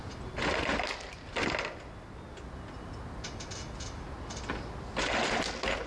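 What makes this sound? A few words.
crackling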